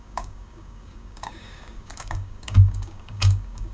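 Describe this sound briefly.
Computer keyboard keystrokes in short irregular bursts with pauses between, each press landing with a dull low thump.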